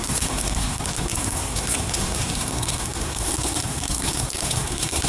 Base sous-marine de, Saint-Nazaire, France - the rain in the submarine base of Saint-Nazaire
recorded with a H4zoom
France métropolitaine, France, 21 November 2019